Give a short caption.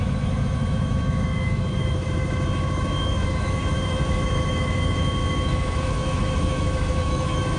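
Cabin noise of a Kawasaki-Vertol KV-107 (HKP 4) tandem-rotor helicopter climbing after take-off: a steady, loud low rotor rumble under several steady high turbine and gearbox whines.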